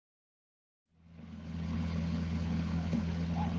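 Engine of a fire-sport portable fire pump in the 1500 cc class running at a steady speed, with a steady low hum; it fades in after about a second of silence.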